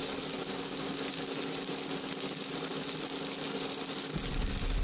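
Butter sizzling in a frying pan as asparagus spears sauté, a steady hiss over a constant low hum. A brief deep rumble comes near the end.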